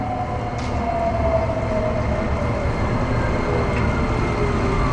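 Nagoya Municipal Subway Tsurumai Line train running in the tunnel and slowing into a station: the traction motors' whine slides steadily down in pitch over the rumble of the wheels, the sound of the train braking. There is a short hiss about half a second in.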